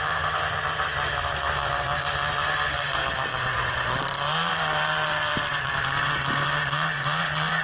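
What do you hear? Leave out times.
Two-stroke engine of a modified 2004 Sno Pro race snowmobile running at a steady high pitch, with small rises and falls in engine speed.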